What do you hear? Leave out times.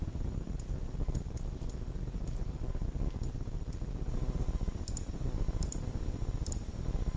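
Computer mouse button clicking: single sharp clicks at irregular intervals, about a dozen in all, as edges are picked one by one. A low steady hum runs underneath.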